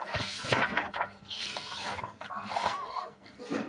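Sheets of paper rustling and crinkling as they are handled and turned over, in several short swishes with a few light taps.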